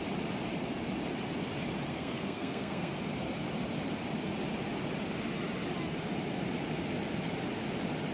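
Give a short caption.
Steady rush of turbulent river water pouring through the open sluice gates of a barrage, an even, unbroken noise.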